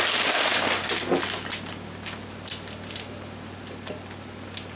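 Newspaper pages rustling and crinkling as they are turned, loudest in the first second, followed by a few soft paper ticks and taps.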